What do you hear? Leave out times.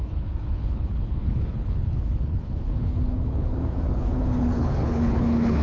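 Steady road and wind rumble from a car driving a mountain road.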